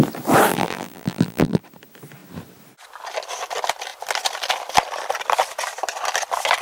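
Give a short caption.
A cardboard shipping box being opened by hand. A few sharp knocks and bumps come first.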